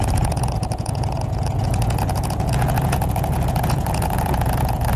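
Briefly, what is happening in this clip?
The motor of a small outrigger fishing boat running steadily under way, loud, with a constant low drone.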